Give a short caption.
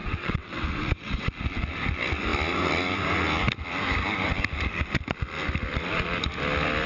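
Motocross dirt bike engine running hard during a race, its pitch rising and falling, heard from a helmet camera under heavy wind buffeting on the microphone, with other race bikes around.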